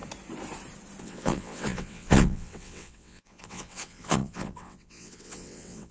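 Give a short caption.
A few knocks and handling clicks.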